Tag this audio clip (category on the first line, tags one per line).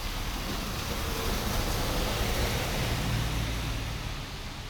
Sound effects > Vehicles
bus
transportation
vehicle